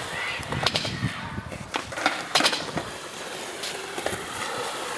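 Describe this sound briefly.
Skateboard wheels rolling over concrete, broken by several sharp clacks of the board popping and landing.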